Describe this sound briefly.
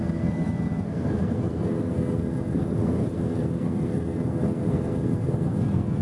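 Helicopter heard from inside the cabin in steady flight.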